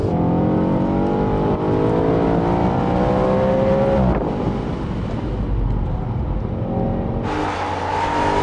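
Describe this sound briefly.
Audi RS 5 Cabriolet's 4.2-litre V8 under hard acceleration.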